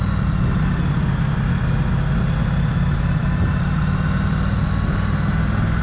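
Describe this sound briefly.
Motorcycle engine running steadily while riding, its pitch slowly rising and falling a few times as the speed changes.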